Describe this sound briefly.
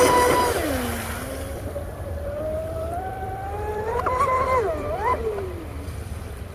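High-pitched whine of an RC speedboat's Spektrum 4685 1350KV brushless motor running at speed.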